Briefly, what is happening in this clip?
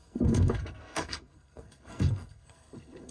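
Lithium iron phosphate batteries in plastic cases being set down on a plywood tray and shuffled into place.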